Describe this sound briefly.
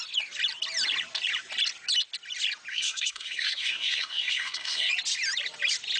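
A flock of budgerigars chattering, with many quick overlapping chirps and squawks.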